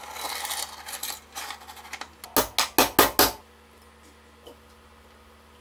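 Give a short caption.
Steel parts of a STEN Mk2 submachine gun being handled and fitted together on a wooden bench: sharp metallic clicks, clinks and taps in scattered clusters.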